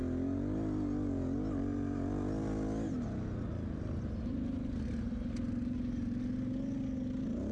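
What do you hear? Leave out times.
The engine of a Kawasaki KFX sport quad running under steady throttle while it is ridden over sand, its pitch wavering. Several times the pitch dips and climbs again as the throttle is eased and reopened.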